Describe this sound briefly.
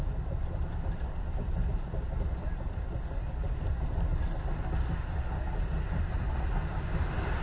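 Steady road noise inside a moving car's cabin at highway speed: a continuous low rumble of tyres and engine with a hiss of wind and passing traffic.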